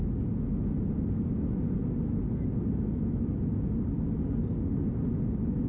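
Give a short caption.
Steady low cabin noise of an Airbus A321-100 airliner in flight, the engines and airflow heard from inside the passenger cabin.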